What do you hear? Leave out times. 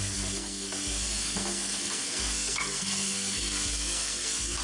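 Marinated chicken chunks sizzling in a smoking-hot oiled pan, with a spatula scraping and tapping on the pan as the pieces are stirred.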